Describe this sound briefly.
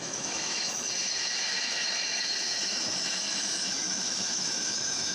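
Pillar drill press running, its bit cutting into a cast-iron pump body casting.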